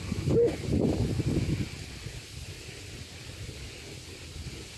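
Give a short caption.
Wind buffeting the microphone in uneven gusts.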